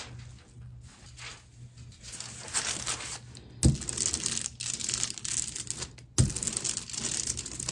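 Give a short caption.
Rubber brayer rolling tacky litho ink across the inked aluminium-foil plate: a sticky crackling rasp in short stretches.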